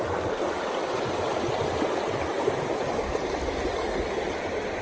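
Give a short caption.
A river running over rocky rapids.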